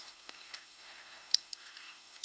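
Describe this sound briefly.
Metal climbing quickdraws, with their aluminium carabiners, clicking and jingling against each other on a harness gear loop as they are handled. The clicks are sharp and come in small clusters.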